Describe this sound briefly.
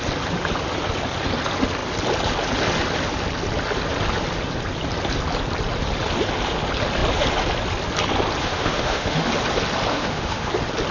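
Aquarium water trickling faintly and steadily as it circulates in the tank.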